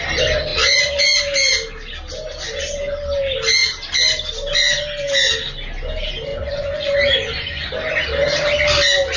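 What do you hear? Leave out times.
Alexandrine parakeet calling.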